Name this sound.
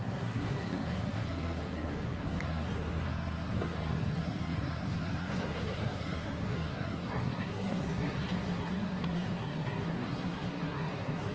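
car engine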